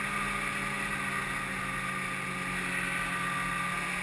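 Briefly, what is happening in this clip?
1995 Ski-Doo Grand Touring snowmobile's two-stroke engine running at a steady cruising throttle, its pitch wavering slightly.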